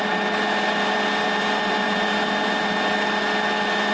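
Steady whirring background noise, like a fan or small motor running, with a thin constant high whine and no change in level.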